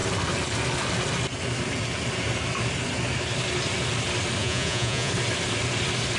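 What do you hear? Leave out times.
Tautog heads and bones sizzling steadily in hot oil in a stainless steel sauté pan while they are turned over with tongs.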